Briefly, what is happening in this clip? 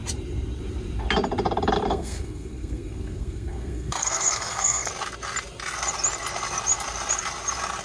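Cups and cookware being handled at a camp table: scattered clinks and knocks over a low rumble.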